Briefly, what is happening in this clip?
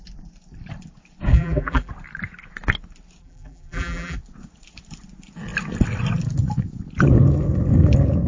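Underwater sound on a diver's camera.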